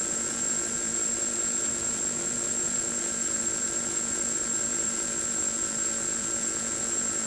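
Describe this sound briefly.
The twin electric motors and propellers of a Multiplex Twinstar II RC plane, heard from on board, running with a steady whine of two slightly different pitches over air rush.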